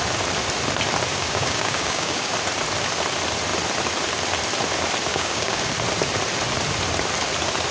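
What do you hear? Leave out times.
Heavy rain falling steadily: a dense, even hiss with scattered close drops ticking.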